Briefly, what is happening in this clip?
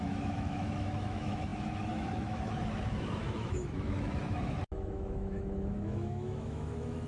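Car engine, heard from inside the cabin, accelerating hard. Its pitch climbs, falls back at each gear change and climbs again, several times over. The engine is a Ferrari unit transplanted into a Datsun.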